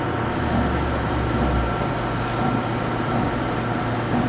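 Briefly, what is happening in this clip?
Okuma & Howa Millac 561VA CNC vertical machining center running through its program with no tool in the spindle: a steady mechanical hum.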